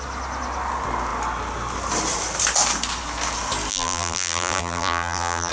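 A few sharp knocks and scrapes, one near the middle and a short cluster a second or so later, as someone moving through the clutter brushes against corrugated sheet metal and debris. Underneath is a steady low rumble.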